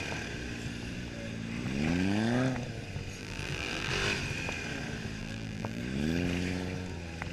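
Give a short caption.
Suzuki DR-Z400SM's single-cylinder four-stroke engine revving up sharply and dropping back several times, with steadier running between the throttle bursts, heard from on board the bike.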